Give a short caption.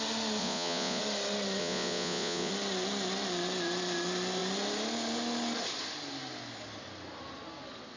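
Pro Stock diesel pulling truck, a Cummins-powered Dodge Ram, running flat out as it drags the weight sled, with a high turbo whistle over the engine.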